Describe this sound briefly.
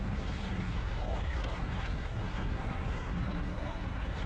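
Wind rushing over an action camera's microphone while riding a bicycle in traffic: a steady low rumble throughout.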